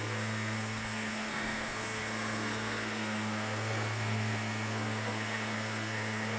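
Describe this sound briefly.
STIHL backpack mist blower's two-stroke engine running with a steady rush of blown air.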